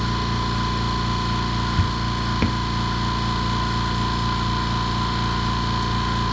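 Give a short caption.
California Air Tools air compressor running with a steady electric hum.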